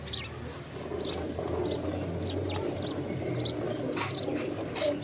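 Hand-milking a cow: streams of milk squirting from the teats into a steel bucket, making a steady frothy hiss. Small birds chirp over it, short high calls two or three times a second.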